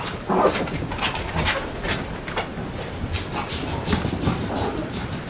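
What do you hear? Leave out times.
A very young mixed-breed puppy whimpering softly.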